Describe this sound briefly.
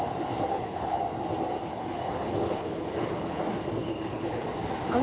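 Steady running noise of a JR E233-7000 series electric commuter train, heard from inside at the front of the train: an even rumble of wheels on rails.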